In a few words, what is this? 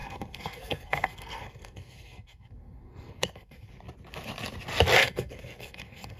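card packs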